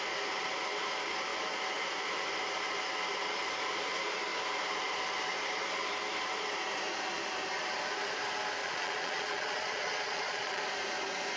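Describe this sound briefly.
UNIKARA ionic hair dryer running steadily while blowing through long wet hair: an even rush of air with a faint whine over it.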